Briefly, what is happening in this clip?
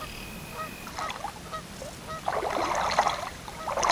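Wading steps splashing and sloshing through shallow river water, getting louder as the wader comes closer.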